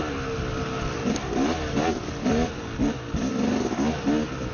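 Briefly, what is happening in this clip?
Dirt bike engine revving up and down over and over as the throttle is worked along a rough trail, with frequent knocks and rattles from the bike over bumps.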